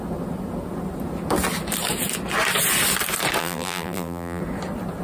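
Paper pattern booklets and a plastic binder sleeve rustling and crinkling as they are handled. It starts with a sharp crackle about one and a half seconds in and dies away about a second before the end.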